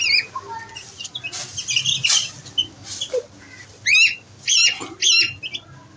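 Goslings peeping: a run of faint, high chirps, then three loud peeps in quick succession about four seconds in and another near the end.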